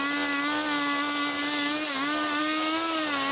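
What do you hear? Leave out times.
Stihl chainsaw running at high revs and cutting into a block of wood.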